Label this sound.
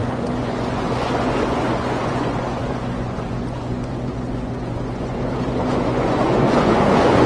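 ocean waves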